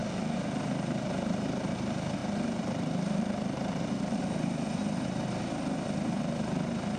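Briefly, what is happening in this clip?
Airbus H145 twin-turbine helicopter running on the ground with its main rotor turning: a steady, unchanging rush of rotor and engines with a high turbine whine on top.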